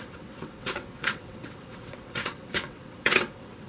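A deck of tarot cards being shuffled by hand: a handful of short, separate swishes of card sliding on card, the loudest a little before the end.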